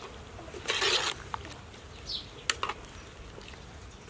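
Metal ladle stirring soup in an aluminium pot: a few sharp clinks against the pot and a short scraping, splashy rush about a second in. A bird gives short falling chirps twice.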